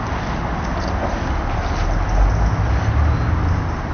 Asola MN, Italy - walking on dead leaves
public park, walking on path, on dead leaves, close to Chiese river
Mantova, Italy, 24 October 2012